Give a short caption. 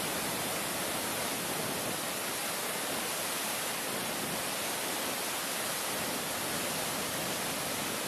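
Floodwater pouring over the crest of a concrete dam and crashing into the river below, a loud, steady, unbroken rush of white water from a river in extreme flood.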